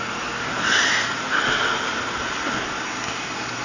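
Steady indoor background hum and hiss with no clear event, swelling briefly into a rustling noise about a second in.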